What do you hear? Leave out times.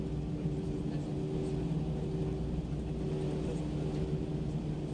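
Airbus A319's jet engines at taxi power heard from inside the cabin: a steady drone with a low rumble and a few held tones.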